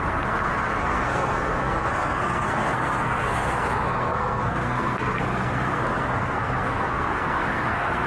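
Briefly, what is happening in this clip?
Steady, even noise of road traffic from surrounding streets.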